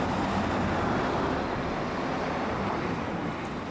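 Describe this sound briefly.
Exhaust note of a 2013 Honda CBR400R's parallel-twin engine through an Arrow slip-on muffler, running on the stand.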